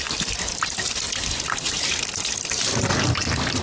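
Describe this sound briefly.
Water from a garden hose pouring and trickling onto stone paving and plants, a steady splashing hiss.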